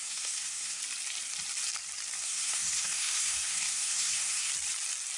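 Chopped onions sizzling in hot oil in a pan, with a spatula stirring them through the middle with soft knocks against the pan.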